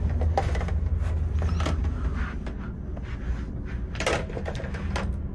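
Loose objects in a rolling ship's cabin clicking and knocking now and then, with a sharp click at the start and a cluster of knocks about four seconds in, over a steady low hum. The ship is pitching and rolling in rough seas.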